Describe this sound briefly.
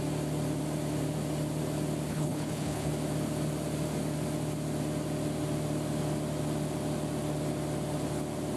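Light aircraft's piston engine and propeller droning steadily, heard from inside the cabin.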